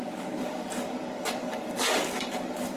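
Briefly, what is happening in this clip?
Metal parts and tools being handled on a workshop bench: half a dozen sharp clinks and knocks over a steady low hum.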